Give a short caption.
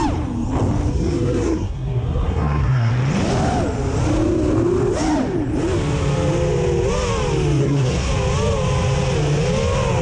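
FPV quadcopter's brushless motors and propellers whining, heard from the onboard camera, the pitch wavering up and down with the throttle.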